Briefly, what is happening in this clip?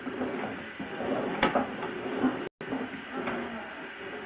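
Sewer inspection camera and its push cable being fed along a drain pipe: irregular clicks, knocks and scraping over a steady hiss. The sound is broken by a few short silent gaps.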